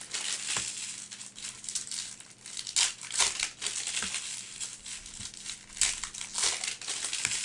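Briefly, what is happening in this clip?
Trading-card pack wrappers crinkling and tearing as packs are opened by hand, an irregular run of crackles, over a faint steady low hum.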